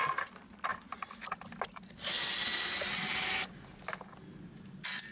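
Cordless drill-driver running in one steady burst of about a second and a half, with small clicks of metal parts before it and a short metallic clatter near the end.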